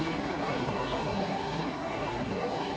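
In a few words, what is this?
train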